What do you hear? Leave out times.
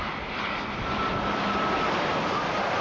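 Boeing 787-8's twin GEnx-1B turbofan engines at approach power as the airliner passes low overhead on final approach, gear down.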